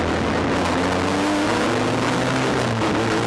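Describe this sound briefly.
Race car engine heard from inside the cockpit at racing speed, loud throughout. Its pitch climbs under acceleration and drops back several times.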